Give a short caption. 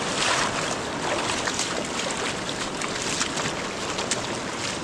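Fast-flowing mountain river water rushing steadily, with scattered small splashes and knocks.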